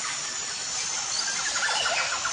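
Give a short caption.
Background nature sounds.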